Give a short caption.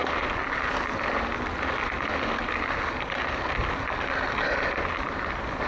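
Mountain bike rolling along a narrow dirt singletrack: the tyres crackle over the dirt and the bike rattles with many small clicks.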